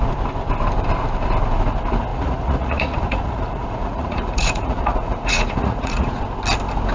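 Ratchet wrench on a long extension and deep 8 mm socket, clicking as it turns out captive rocker cover bolts. Faint clicks start about two and a half seconds in, then come about every half second, one with each swing of the handle.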